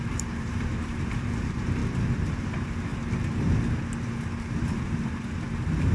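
Steady rain falling, with a low rumble that swells up about five and a half seconds in.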